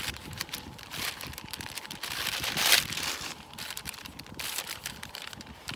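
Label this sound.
plastic bag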